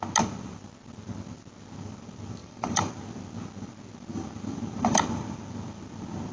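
Three sharp computer mouse clicks, about two and a half seconds apart, each stepping the simulator forward a day; otherwise near silence.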